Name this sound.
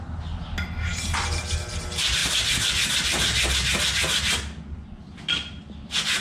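scraping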